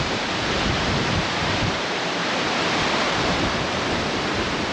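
Wind: a steady rushing hiss with irregular low buffeting on the microphone.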